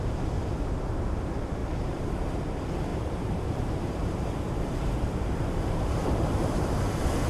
Waves breaking on the beach in Porto, Portugal, 03/01/2007